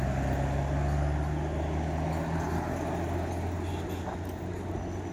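Street traffic: vehicle engines running close by with a steady low hum that eases after about three seconds, over road noise.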